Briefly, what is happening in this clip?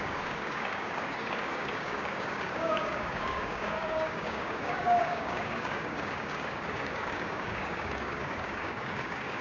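Theatre audience applauding steadily through a ballet curtain call.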